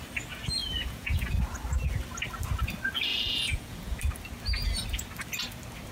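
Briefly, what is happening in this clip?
A flock of small songbirds gives scattered short chips and chirps.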